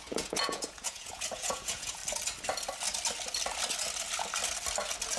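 Wire whisk beating eggs in a glass bowl, a fast run of clicks and scrapes against the bowl.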